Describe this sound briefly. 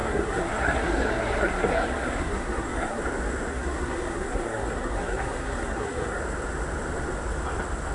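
Electric trains approaching a station at a distance: a steady low rumble of wheels on rails.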